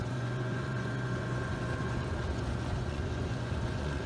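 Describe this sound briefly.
Ski-Doo Tundra Extreme snowmobile running steadily under way, heard from on the machine: a loud, constant engine drone whose pitch shifts slightly a few times.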